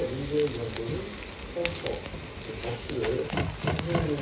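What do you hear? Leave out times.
Egg-battered leaves frying in hot oil in a nonstick griddle pan: a steady sizzle with scattered sharp crackles and pops.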